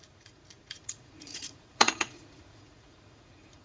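Flathead screwdriver working the slotted tamper-proof screws on a small motorcycle carburetor's float bowl: a run of small metal clicks and scrapes, louder from about a second in, with a sharp double click about two seconds in.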